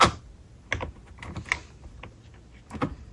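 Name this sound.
hand handling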